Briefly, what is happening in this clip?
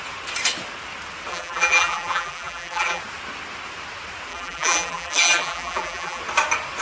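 Hydraulic floor press being pumped to push the camshaft out of an antique engine's cam gear.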